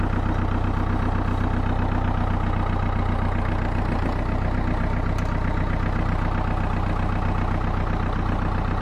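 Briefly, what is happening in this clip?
Massey Ferguson 35 tractor engine running steadily at idle, heard from the driver's seat.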